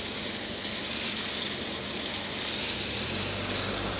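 A loaded Tata tipper truck's diesel engine running as the truck drives over a gravel stockpile, with a steady low hum and hiss. The engine note grows louder and deeper about three seconds in.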